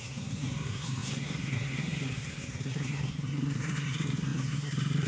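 Motorcycle engine idling steadily at an even low pitch.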